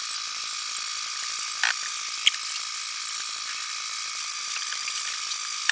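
A metal fork clinks a few times against a metal bowl while sliced bananas are coated in thick batter, over a steady high hiss with a faint whine.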